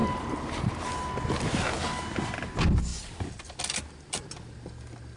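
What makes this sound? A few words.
car engine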